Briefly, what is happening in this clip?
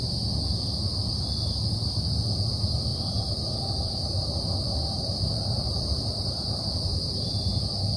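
Steady industrial production noise: a constant low drone with a steady high-pitched hiss over it, unchanging throughout, and a few faint short chirps now and then.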